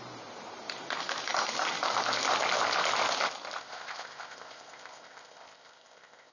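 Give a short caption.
The last handbell notes die away.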